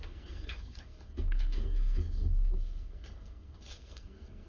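Clear plastic wrapping crinkling and rustling as it is handled, with several light clicks and a few dull bumps about one and a half seconds in.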